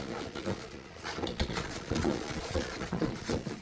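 A cardboard box and a flat, wrapped screen protector package being handled and lifted out: irregular rustling, scraping and small knocks that die away near the end.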